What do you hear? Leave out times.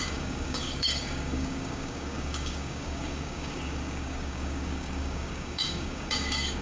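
Metal spoon and fork clinking and scraping against a ceramic plate.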